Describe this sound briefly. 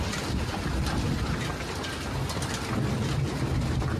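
Rain pattering hard on surfaces.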